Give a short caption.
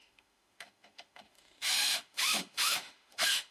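Cordless drill driving screws into a plywood bat-house roof.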